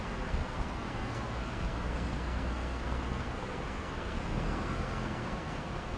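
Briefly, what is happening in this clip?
Traffic at a road intersection.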